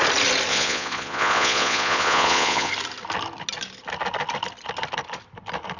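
Plastic LEGO bricks poured out onto a pile of bricks on a table: a dense clattering rush for about three seconds, then scattered clicks and clinks as the last pieces fall and settle.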